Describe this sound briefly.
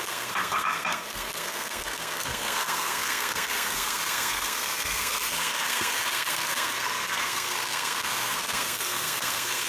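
Chicken, liver, mushrooms, carrots and green beans stir-frying in a nonstick pan: a steady sizzle as the spatula turns them.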